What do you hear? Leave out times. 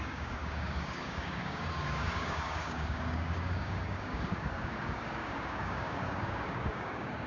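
Road traffic.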